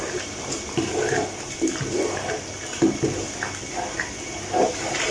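Thick fumbwa leaf stew bubbling and plopping at the boil in an aluminium pot, stirred with a wooden spoon, in short irregular wet blips.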